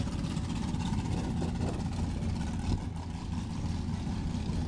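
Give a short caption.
A motor vehicle engine running steadily, with a low even drone throughout.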